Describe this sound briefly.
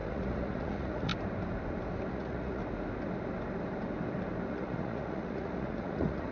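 Car being driven: steady road and engine noise, with a few brief clicks and a knock now and then.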